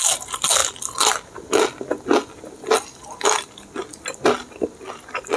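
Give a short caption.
Close-miked eating.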